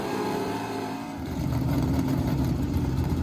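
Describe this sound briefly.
Chevrolet Vega drag car's engine running loud and lumpy.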